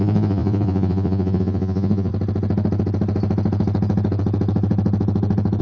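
Yamaha MT-15's single-cylinder four-stroke engine idling steadily through an aftermarket slip-on muffler, with an even, rapid exhaust pulse.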